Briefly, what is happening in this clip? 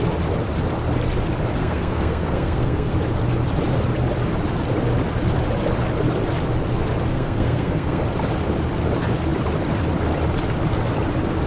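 Outboard motor running steadily, pushing a small flat-bottomed work boat through the water.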